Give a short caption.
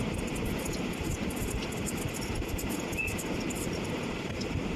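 Red potatoes being peeled with a vegetable peeler: soft scraping strokes over a steady low hiss.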